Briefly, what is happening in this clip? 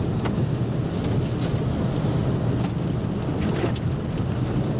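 Steady engine and road rumble heard inside a moving car's cabin, with scattered raindrops ticking on the windshield.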